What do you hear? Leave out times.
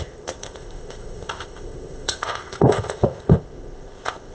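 Scattered sharp clicks and snips of wire cutters working an artificial berry stem.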